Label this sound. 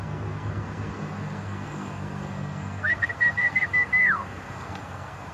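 dog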